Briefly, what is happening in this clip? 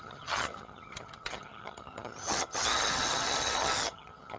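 Cordless drill/driver running in short bursts: a brief blip.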